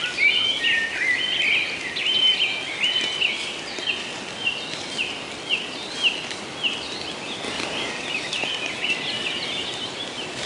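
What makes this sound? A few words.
birds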